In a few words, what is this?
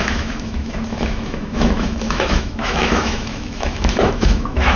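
slime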